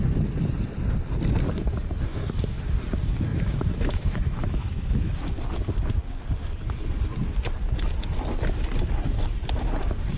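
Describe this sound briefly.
Mountain bike descending a dusty dirt trail at speed: wind buffeting the microphone over tyres rolling on loose dirt, with frequent sharp clicks and knocks as the bike rattles over bumps.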